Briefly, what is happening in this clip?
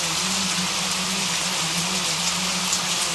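Steady rain falling: an even hiss, with a few brighter drop ticks here and there.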